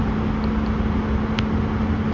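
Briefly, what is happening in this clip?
Steady machinery hum with a constant low tone, unchanging in level.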